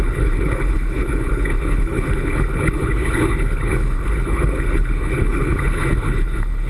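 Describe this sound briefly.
Steady low rumble of wind buffeting a handlebar-mounted camera on a moving road bike, mixed with tyre and road noise.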